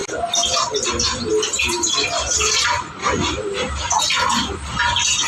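Water heating in a pot on a gas stove, with light, irregular bubbling and ticking.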